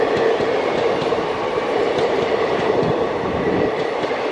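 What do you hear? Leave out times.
Passenger coaches of an Indian Railways express rolling past close by at speed. A steady rumble mixes with rhythmic wheel clatter and a steady hum.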